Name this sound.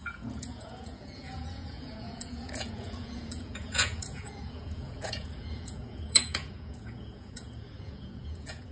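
mixer jar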